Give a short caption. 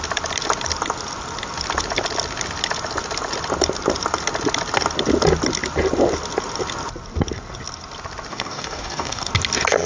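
Underwater ambience on a coral reef: a steady wash of water noise dotted with many scattered sharp clicks and crackles.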